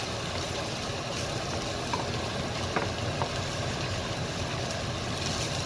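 Rice frying with sautéed vegetables and bacon in a stainless steel sauté pan: a steady sizzle, with a wooden spoon stirring through it and giving a couple of faint ticks midway. The rice is being toasted in the fat before the bean liquid goes in.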